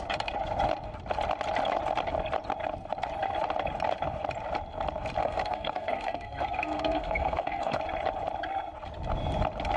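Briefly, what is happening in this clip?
Mountain bike riding fast down a dirt trail: a steady run of rolling noise, broken by many quick rattles and knocks as the bike bounces over roots and stones.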